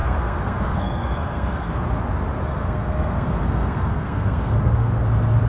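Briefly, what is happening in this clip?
Steady low rumbling outdoor background noise.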